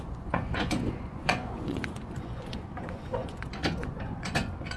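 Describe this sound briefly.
Irregular light metallic clicks and scrapes of wheel bolts being handled and fitted at the hub of a car's alloy wheel during a wheel change.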